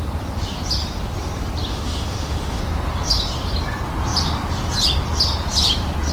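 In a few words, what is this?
bird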